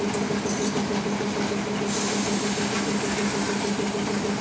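Sri Lanka Railways M4 class diesel locomotive's engine idling with a steady low hum. A higher hiss joins about two seconds in.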